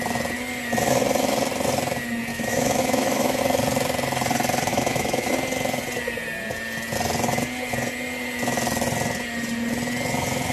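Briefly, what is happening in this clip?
Electric hand mixer running, its beaters creaming butter, sugar and eggs in a stainless steel bowl; the motor's whine wavers a little as the beaters work through the mixture.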